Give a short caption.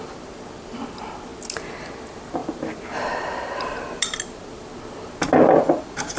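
Knife and plastic lids clicking and clattering on a cutting board while grapes are halved between the lids.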